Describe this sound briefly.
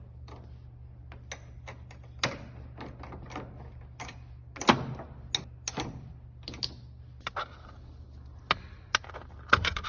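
Hands-on work on a 2011 Toyota Corolla: a string of sharp clicks, knocks and a few heavier thunks from the car's doors or hood, a wrench at the battery terminal and plastic steering-wheel trim being handled. A steady low hum runs underneath.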